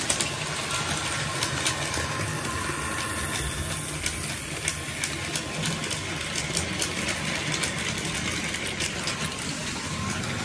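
Model railway goods train running past: a steady low hum from the locomotive's electric motor, with a rapid run of clicks from the wheels over rail joints as the wagons pass in the middle.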